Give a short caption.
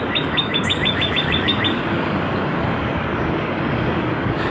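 Northern cardinal singing.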